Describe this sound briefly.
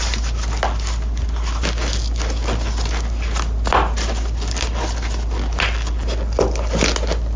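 Corrugated cardboard, covered in self-adhesive film and notched along its length, crackling and creaking as it is pressed flat and bent by hand into a ring, with about five sharp cracks as the notched folds give.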